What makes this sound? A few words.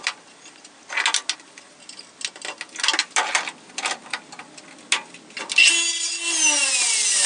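power tools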